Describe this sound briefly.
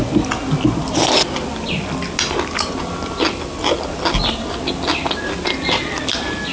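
Close-miked wet chewing and lip smacking of people eating fufu and bitter leaf soup by hand: irregular mouth clicks and smacks, a few of them louder than the rest.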